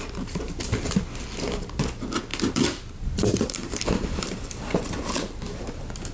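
Cardboard shipping box wrapped in packing tape being handled and worked open by hand: irregular scrapes, rustles and taps of fingers on cardboard and tape.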